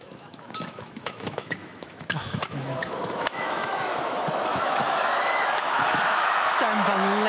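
A badminton rally: sharp racket-on-shuttlecock hits and shoe squeaks on the court, with the arena crowd's noise rising from about three and a half seconds in and staying loud. A voice is heard near the end.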